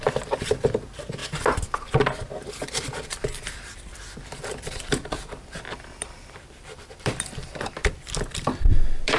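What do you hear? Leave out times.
Hobby knife cutting through the hard rubber straps of a flip-flop, with soft handling noise and a few sharp clicks and knocks as the flip-flop is moved on a wooden workbench.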